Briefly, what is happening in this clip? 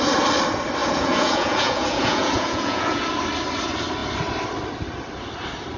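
Airbus A320-214 jet airliner on landing approach flying low overhead, its CFM56 turbofan engines giving a high whine that slowly drops in pitch as it passes.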